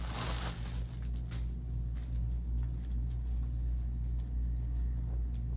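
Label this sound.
plastic bag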